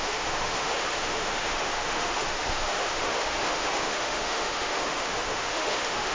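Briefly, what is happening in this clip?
Shallow river running over gravel: a steady, even rushing of water.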